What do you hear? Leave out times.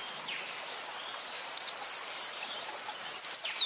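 Cinereous tit (gelatik batu) singing.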